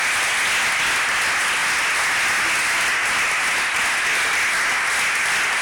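Audience applauding, loud, dense and steady.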